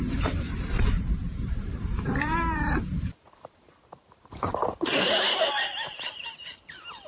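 A cat gives one drawn-out, complaining meow about two and a half seconds in, after two sharp clicks near the start. Later, a burst of rustling noise.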